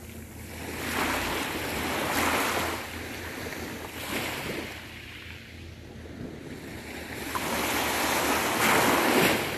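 Small waves of a calm sea breaking and washing up the beach, in two swells of surf, the second and louder one near the end. Wind rumbles low on the microphone.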